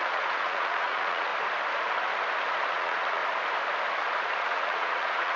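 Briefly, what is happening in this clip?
Mountain stream flowing over rocks, a steady, even rush of water that does not change.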